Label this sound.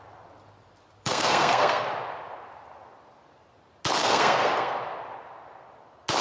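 pistol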